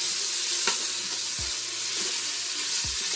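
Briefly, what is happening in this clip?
Ground beef in tomato sauce sizzling in an Instant Pot's stainless steel inner pot on the sauté setting, with a spatula stirring and scraping the pot a few times.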